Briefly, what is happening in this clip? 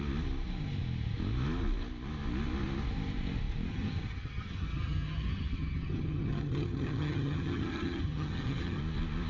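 Yamaha motocross bike's engine under hard riding, its pitch rising and dropping again and again as it accelerates and shifts.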